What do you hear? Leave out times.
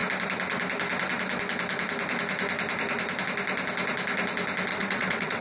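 Automatic paper bag making machines and roll-fed paper printing machines running together: a steady, fast mechanical clatter at an even level.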